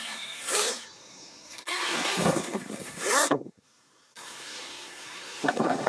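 Small quadcopter drones' propellers whining close by, in several short clips spliced together. The pitch glides up and down as the drones throttle around a hand launching and catching them, and each clip cuts off abruptly.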